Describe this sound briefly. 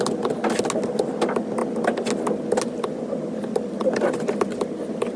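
Stylus tip tapping and clicking irregularly on a tablet's glass screen, many quick taps, over a steady low hum.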